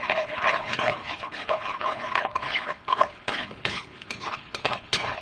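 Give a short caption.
Metal spatula stirring and scraping around a nonstick wok of simmering, sizzling marinade sauce, with scattered clicks of the utensil against the pan.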